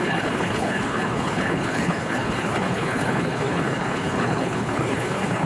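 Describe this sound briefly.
Amtrak Avelia Liberty (Acela 2) electric trainset rolling slowly past the platform in an underground station: a steady, even rail noise with thin, high wheel-squeal tones coming and going.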